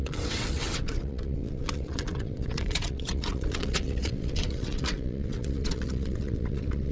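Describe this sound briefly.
Foil tape being pressed and worked onto a foil-faced duct plenum to seal an air leak: repeated crinkling and scraping of foil, over a steady low rumble.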